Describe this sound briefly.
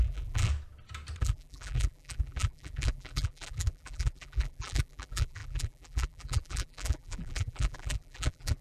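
Keycaps being pulled one after another off a Tecware Phantom mechanical keyboard with a keycap puller: a fast, irregular run of plastic clicks and clacks as each cap pops off its switch stem.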